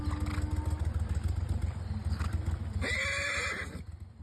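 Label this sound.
horse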